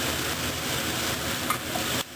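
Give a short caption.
Stew meat with onions and bell peppers sizzling in a skillet while a spatula stirs and scrapes the pan, over a steady hum.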